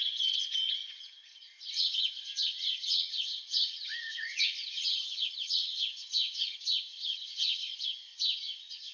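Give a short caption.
Small songbirds singing: rapid high trills and chirps repeated over and over.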